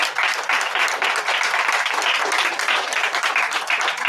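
Audience applauding, a dense clapping that starts suddenly and holds steady.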